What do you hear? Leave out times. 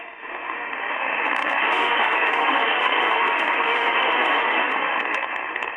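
Steady static hiss from a 1940s Emerson five-tube AM radio's speaker, tuned between stations.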